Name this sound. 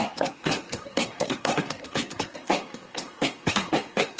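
mortar and pestle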